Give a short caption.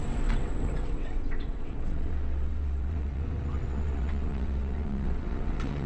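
Bus engine running and the bus rattling along, heard from the driver's cab, with scattered clicks and knocks.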